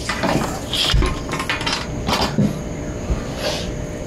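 Handling noise of a laptop charger cable and its small DC plug on a hard tabletop: scattered light clicks and rustles, with a dull knock about a second in.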